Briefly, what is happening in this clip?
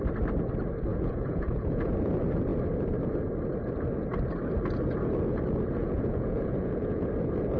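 Off-road vehicle driving along a rough dirt track: a loud, steady engine hum whose pitch shifts a little now and then, under a heavy low rumble of tyres and wind on the microphone.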